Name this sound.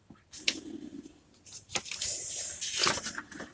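paper pages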